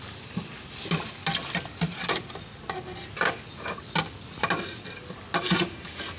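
Metal ladle clinking against the rim and insides of a bakso cart's aluminium pot as meatballs are scooped out, a string of irregular sharp clinks.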